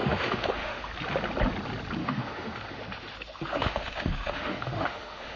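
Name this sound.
fish splashing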